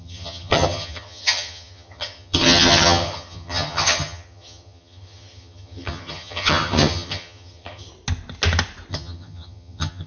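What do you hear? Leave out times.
Knocks and clatter of a Cuckoo electric pressure cooker's pot and lid being handled.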